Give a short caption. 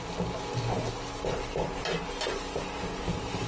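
Corned beef sizzling as it fries in a stainless steel pot while a black slotted turner stirs it, scraping and knocking against the pot's bottom and sides in sharp, irregular clicks.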